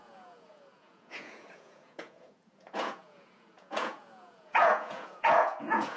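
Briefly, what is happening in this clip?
Corgi barking repeatedly at a running stick vacuum cleaner.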